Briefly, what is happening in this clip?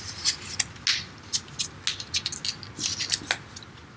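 Small slip of paper being folded and creased by hand close to the microphone.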